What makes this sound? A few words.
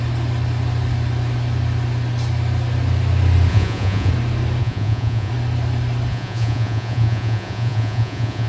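aquarium pump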